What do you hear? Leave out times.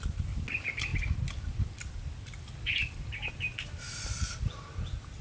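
Small birds chirping in short, scattered calls.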